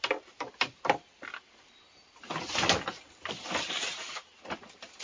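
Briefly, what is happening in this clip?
Irregular knocks, clatter and scraping from hand work.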